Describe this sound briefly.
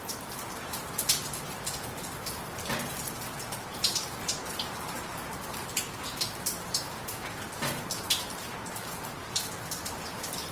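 Steady rain: a soft, even hiss with many sharp, irregular ticks of single drops striking.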